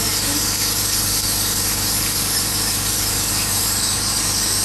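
High-speed dental handpiece running steadily, a continuous high hiss as it cuts through a small metal bell.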